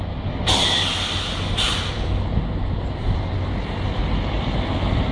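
Long-reach demolition excavator running with a steady low rumble, with two sudden bursts of hiss about a half and one and a half seconds in.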